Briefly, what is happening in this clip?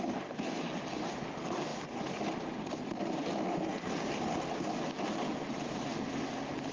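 Dog sled running over a snow trail: runners scraping and rattling, with frequent irregular knocks and clatters as the sled bumps along.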